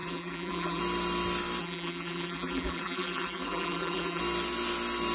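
An electric motor with a polishing wheel on its shaft runs at steady speed, giving a steady hum with a high whine. There is a brief low knock about halfway through.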